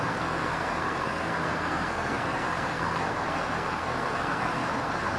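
Steady background hiss with a faint constant hum, unchanging throughout.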